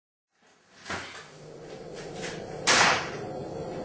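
Dead silence at a cut, then room noise with a steady hum fades in. A light knock comes about a second in and a louder, short bang near three seconds.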